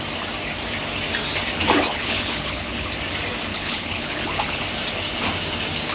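Water from a small rock waterfall and spout pouring steadily into a garden koi pond, with one short louder noise about one and a half seconds in.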